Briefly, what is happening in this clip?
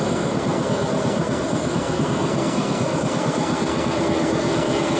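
Diesel engine of a loaded Mitsubishi Canter truck working hard along a rough dirt road, its pitch rising and falling with the throttle.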